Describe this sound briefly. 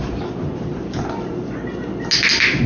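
A dog moving about on a tile floor and working scent tins held in a person's hands.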